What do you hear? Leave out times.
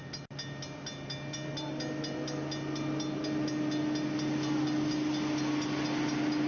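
Railroad crossing bell ringing rapidly while a convoy of railway track-maintenance machines approaches along the rails.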